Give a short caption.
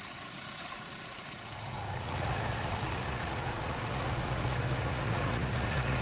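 Tractor engine running steadily at idle.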